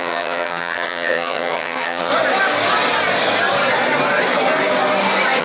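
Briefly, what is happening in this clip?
Church congregation chatting as they greet one another: many overlapping voices at once, steady throughout, in a large reverberant sanctuary.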